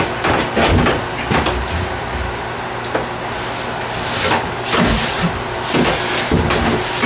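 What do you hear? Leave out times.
Irregular short scrapes and sharp knocks of a hand scraper working along a freshly waxed ski, cleaning wax off its edges.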